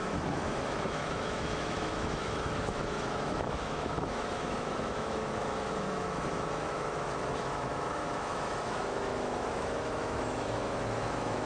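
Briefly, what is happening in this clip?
Lisbon Tram 28 tramcar running along its street rails, heard from inside by an open window: a steady run of motor and wheel-on-rail noise with several held tones.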